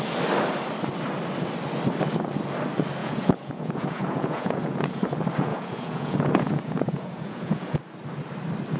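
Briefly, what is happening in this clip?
Wind rushing over the microphone of a camera mounted on the outside of a Land Rover LR3 as it drives and slides on snow-covered ice, with tyre and snow-spray noise mixed in. The rushing swells and drops several times, with short lulls.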